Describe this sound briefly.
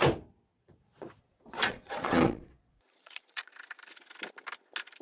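A plastic front panel is knocked and pushed into place on a van's front end.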